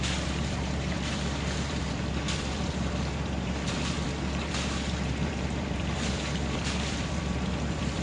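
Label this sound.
boat engine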